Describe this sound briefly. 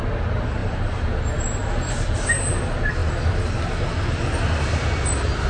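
City road traffic noise.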